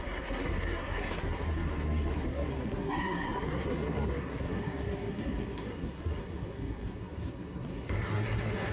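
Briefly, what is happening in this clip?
Heavy vehicle noise.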